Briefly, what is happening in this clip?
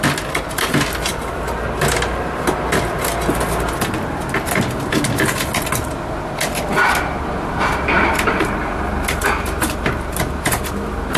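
Oriental turtle dove at a wooden bird table: wingbeats as it flaps, and many quick, sharp taps of its beak pecking seed off the boards.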